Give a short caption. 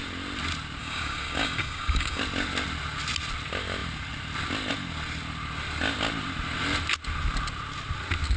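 Off-road motorcycle engine running steadily as the bike rides a rough dirt trail.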